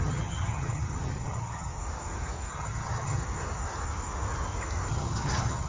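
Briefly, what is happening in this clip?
A steady, high-pitched chorus of insects trilling in summer woodland.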